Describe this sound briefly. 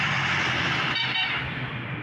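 Tipper dump truck's engine running as its raised bed unloads soil.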